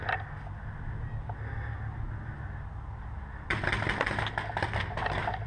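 Paintball marker shots. After a lull with a low rumble, a quick, uneven string of shots starts about three and a half seconds in and runs on.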